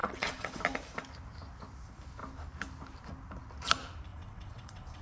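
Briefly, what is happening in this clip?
Small steel parts of a 727 transmission valve body clicking and clinking as the throttle valve lever is worked onto its shaft by hand.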